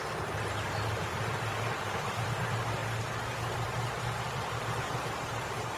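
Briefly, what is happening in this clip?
Water from a boulder fountain splashing steadily into its pool, with road traffic passing behind it.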